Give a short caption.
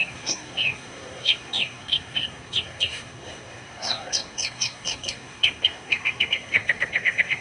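Caged male greater green leafbird (cucak hijau) singing a string of sharp, varied chirps and whistles.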